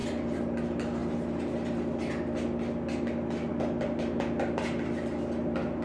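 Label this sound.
spoon and bowl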